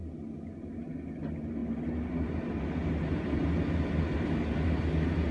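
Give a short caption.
Mitsubishi centrifugal ceiling exhaust fan starting up with its grille off. After a light click.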